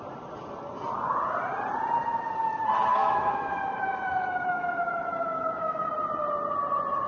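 Emergency vehicle siren rises in pitch over about a second, then winds slowly and steadily down. A brief louder blast comes about two and a half seconds in.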